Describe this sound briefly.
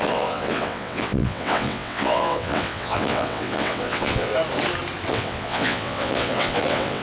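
Footsteps of a column of soldiers in boots marching on hard pavement, many footfalls overlapping, with voices over them.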